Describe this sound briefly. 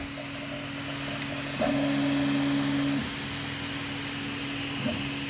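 Prusa 3D printer at work: its stepper motors hum in steady tones that jump to a new pitch with each move of the print head, over the constant hiss of its fans.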